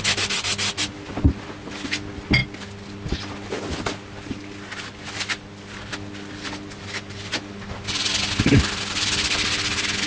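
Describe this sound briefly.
Brush scrubbing the bare wooden stock of a Swedish M1815/45 musket, wet with a mildly acidic wood-cleaning foam.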